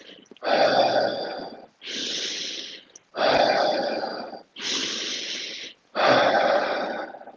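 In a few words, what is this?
breathing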